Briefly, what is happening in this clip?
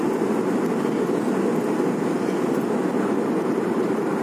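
Airliner cabin noise in cruise flight: the steady drone of jet engines and rushing airflow heard from a window seat, even and unchanging throughout.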